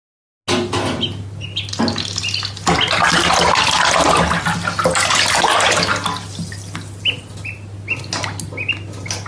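Bathtub water splashing and churning around a swimming duckling, loudest in the middle, over a steady low hum. The duckling peeps several times near the end.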